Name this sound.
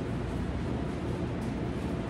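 room tone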